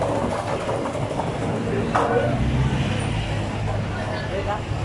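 Street ambience: traffic running with a low rumble that swells about halfway through, and short snatches of passersby's voices.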